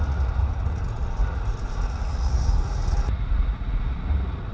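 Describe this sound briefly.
Yamaha MX King 150's single-cylinder four-stroke engine running as the motorcycle rides slowly, under a steady low rumble of wind and road noise.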